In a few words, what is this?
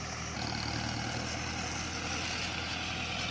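tractor engine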